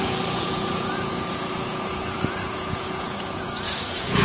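Steady outdoor background noise with the low hum of a motor vehicle on a nearby road, which grows louder near the end.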